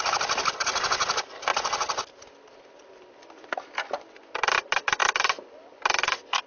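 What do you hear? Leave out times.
Hand saw cutting across a live-edge walnut slab, in runs of steady back-and-forth strokes broken by short pauses.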